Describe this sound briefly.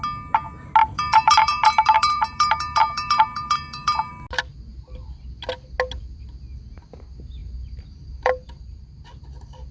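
A bell worn by a grazing water buffalo, clanging in rapid runs of strikes as the animal works its head through the grass.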